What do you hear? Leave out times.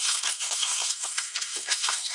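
Hands rubbing and smoothing wet plaster onto a pit wall.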